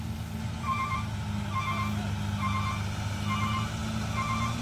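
A loaded dump truck reversing: its back-up alarm gives a short warbling beep about once a second over the steady low running of its engine.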